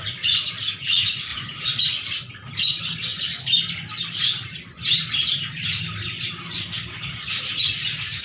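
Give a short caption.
Baby parrot chick begging for food: rapid, continuous high-pitched chirping with a few brief pauses.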